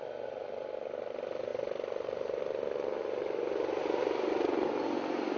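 A formation of HAL Dhruv helicopters flying low overhead, their rotor and turbine sound growing louder as they close in. The pitch drops near the end as they pass.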